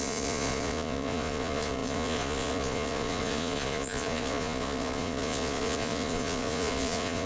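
A steady mechanical hum with a low rumble underneath, a few faint ticks, and two dull low thumps near the end.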